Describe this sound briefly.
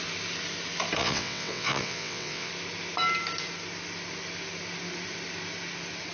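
Chop suey vegetables sizzling in hot oil in a pan while being stir-fried.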